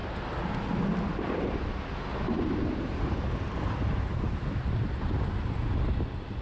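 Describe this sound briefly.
City road traffic heard from a bicycle riding among cars and buses: engines running and vehicles passing, with steady wind noise on a handlebar-mounted action camera's microphone.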